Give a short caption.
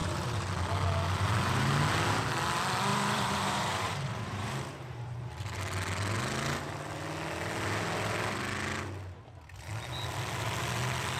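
Demolition derby trucks' engines revving up and down, the pitch rising and falling repeatedly as they push and manoeuvre.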